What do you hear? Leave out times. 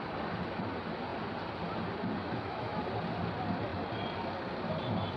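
Vehicle engine running steadily under a crowd's chatter.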